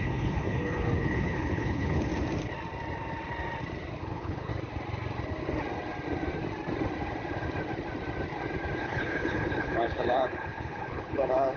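Wind buffeting the microphone while riding on a motorcycle at road speed, with the engine running underneath; a voice breaks in briefly near the end.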